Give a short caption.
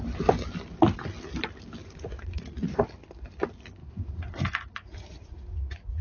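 Hands crushing and crumbling blocks of dyed, reformed gym chalk: irregular crunching and crackling, with crumbs and powder pattering down into a plastic tub.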